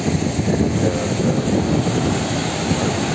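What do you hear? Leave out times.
Sea waves breaking and surf washing in foam over the shore, a steady loud rush with wind rumbling on the microphone.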